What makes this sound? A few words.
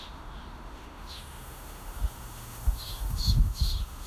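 birds, garden hose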